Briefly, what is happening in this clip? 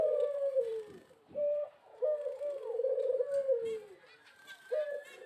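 Male ringneck (Barbary) dove cooing over and over.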